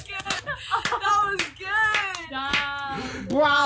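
Hand clapping: a few irregular, sharp claps from a small group, with excited, wordless voices and laughter rising over them and loudest near the end.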